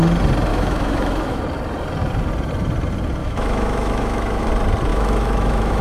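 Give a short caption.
Motorcycle engine running on the move, with steady road and wind noise.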